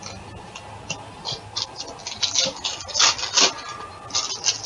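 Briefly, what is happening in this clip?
Foil wrapper of an Upper Deck Series 1 hockey card pack being torn open and crinkled by hand: faint scattered crinkles and scratches.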